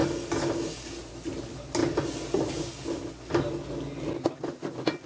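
Wooden spatula stirring green beans and ground pork in coconut milk in a nonstick wok, giving irregular scrapes and soft knocks against the pan.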